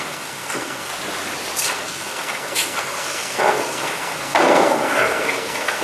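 A few sharp knocks and clatters over a steady background noise, with a loud thud about two-thirds of the way through that fades over half a second.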